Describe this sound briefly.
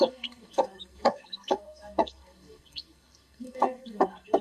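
Aseel hen clucking in quick runs of short low calls.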